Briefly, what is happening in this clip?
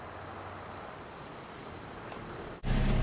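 Steady chorus of insects chirring with high, even tones.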